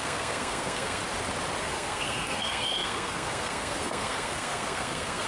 種瓜路桃米里, Puli Township - Streams and birds sound
Streams and birds sound, Faced farmland
Zoom H2n MS+XY
Puli Township, Nantou County, Taiwan, 28 April